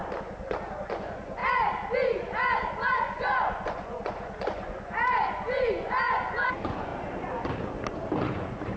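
High-school cheerleaders chanting a cheer in unison, short shouted phrases in a repeating rhythm punctuated by sharp claps. The chant stops about six and a half seconds in, giving way to general gym noise.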